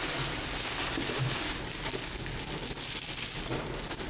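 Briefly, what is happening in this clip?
Plastic packaging crinkling and a fabric gym bag rustling as it is unwrapped and handled: an irregular run of crackles and rustles.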